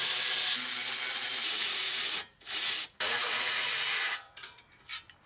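Cordless power driver running in spurts as it backs screws out of a bus's front body panel: a long run of about two seconds, a short burst, another run of about a second, then a brief blip near the end.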